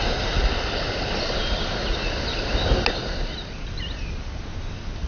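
Running water of a small river over a riffle, a steady hiss that drops quieter about three seconds in. Just before, one sharp click.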